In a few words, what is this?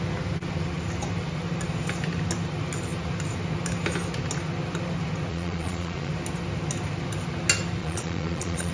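wrapping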